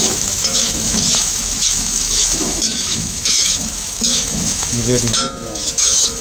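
A metal spatula stirring and scraping biryani rice around a large black kadai, with repeated scrapes and short ringing clanks of metal on the pan, over sizzling from the still-hot pan.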